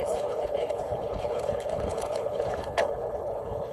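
Steady wind rush and road noise on a handheld camera microphone during a bicycle ride, with a woman talking over it and one sharp click about three seconds in.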